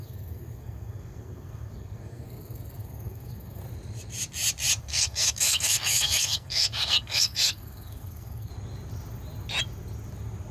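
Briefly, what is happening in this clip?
Barn swallows chirping.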